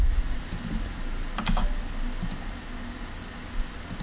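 Several sparse, light computer clicks, some in quick pairs, from working the software's controls, over a faint low hum.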